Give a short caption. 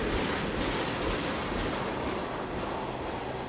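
Freight train cars rolling past at close range: a steady rumble of steel wheels on rail with rapid clacking over the rail joints.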